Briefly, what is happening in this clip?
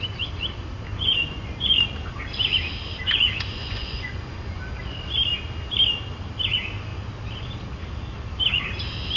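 Small birds chirping.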